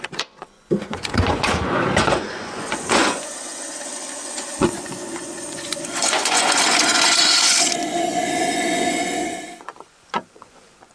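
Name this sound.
gas stove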